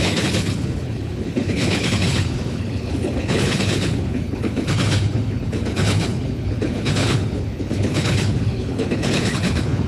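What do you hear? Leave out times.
Loaded double-stack intermodal train rolling past, its wheels clicking over the rail joints in a steady clickety-clack over a low rumble.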